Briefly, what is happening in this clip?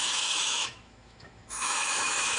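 Ingersoll Rand 2235TiMAX air impact wrench run in repeated short bursts, its pitch rising and falling as it spins up and down, loosening and spinning out the cylinder-head bolts of a Briggs & Stratton flathead engine.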